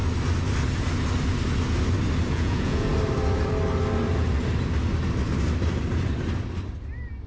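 Freight train of covered hopper cars rolling past close by: steel wheels clattering and rumbling on the rails. The noise drops away about six seconds in as the last car passes.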